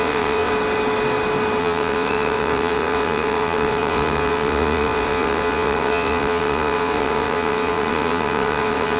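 808nm diode laser hair-removal machine running with a steady hum on one tone. A fainter, higher tone comes in about two seconds in and stops about four seconds later, while the handpiece is in use.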